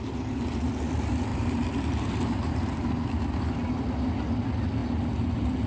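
A field of winged 305 sprint cars' V8 engines running together in a steady, loud drone as the pack rolls around the dirt oval at pace speed before the start.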